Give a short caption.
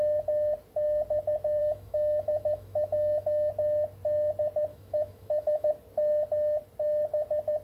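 Morse code (CW) on 20 metres from an Icom IC-7300 transceiver: a single steady tone keyed on and off in dots and dashes, sent almost without pause, over a low steady hum.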